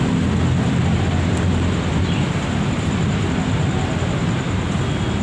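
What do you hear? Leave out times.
Steady ambient noise on a commuter-rail station platform: an even hiss over a low hum, with no distinct events.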